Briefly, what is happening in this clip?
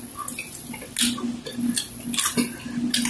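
A person chewing food close to the microphone: about five short, faint wet smacks and clicks scattered through otherwise near silence.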